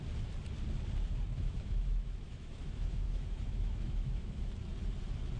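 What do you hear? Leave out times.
Inside a car driving through a heavy rainstorm: steady rain on the windshield and roof over the low rumble of tyres on the wet road.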